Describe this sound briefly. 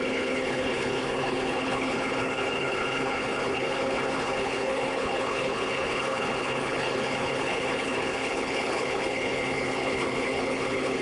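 Short Tucano T1's Garrett TPE331 turboprop engine and propeller running steadily in flight: a constant whining drone with several held tones.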